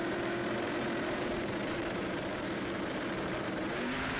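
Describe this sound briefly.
Race car engine at high revs, its pitch swelling and falling in long sweeps.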